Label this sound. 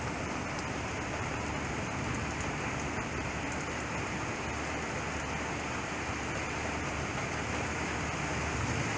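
rain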